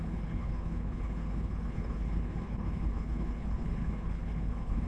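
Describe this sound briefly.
A steady, unchanging mechanical-sounding hum: a low rumble with several constant tones over a rough hiss.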